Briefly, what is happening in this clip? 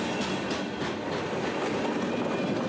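Freight cars of a mixed freight train (boxcars and covered hoppers) rolling past close by. Steel wheels clatter over the rail joints in a loud, steady clickety-clack over the continuous rumble of the train.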